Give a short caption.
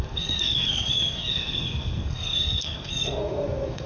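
Small birds chirping: short chirps, each falling in pitch, repeating many times, often overlapping.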